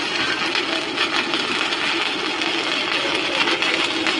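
Stick-welding arc from a 6013 electrode burning steadily: a continuous crackling sizzle with fine rapid pops.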